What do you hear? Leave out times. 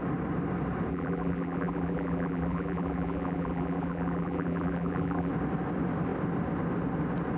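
Steady in-flight cabin noise of an Airbus A320-214.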